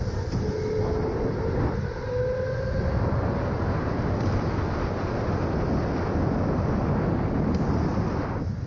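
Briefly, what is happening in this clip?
Electric go-kart driven hard around an indoor track: a loud, steady rumble of motor, tyres and wind.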